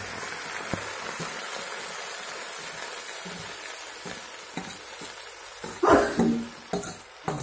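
Water spinach dropped into hot oil in a wok: a loud steady sizzle that slowly eases off over several seconds. A few sharp knocks come near the end, the loudest about six seconds in.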